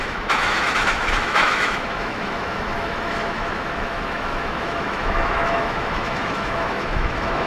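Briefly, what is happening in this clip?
Jet engine noise from an Airbus A350-900's Rolls-Royce Trent XWB engines as it climbs out after takeoff.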